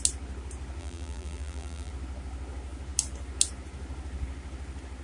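Computer mouse clicks in two quick pairs, one just after the start and one about two and a half seconds in, over a low steady hum.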